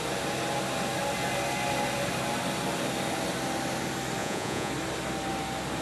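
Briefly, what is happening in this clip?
Steady hiss and hum of a large, busy exhibition hall, with a faint murmur of voices.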